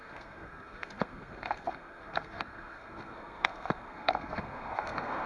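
A bicycle rolling along a sealed road, with steady wind and tyre noise and irregular sharp clicks and rattles from the bike over the road surface. Near the end a car's noise swells as it passes close by, then drops away.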